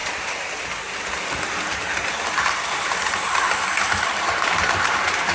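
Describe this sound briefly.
HO scale model passenger train running on the track: a steady rolling hiss with fine ticking from the wheels on the rails.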